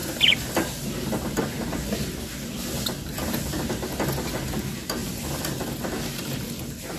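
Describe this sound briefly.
Budgerigars scratching and rustling about in their cage.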